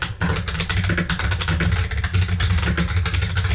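Typing on a computer keyboard: a fast, uneven run of key clicks as a line of text is typed.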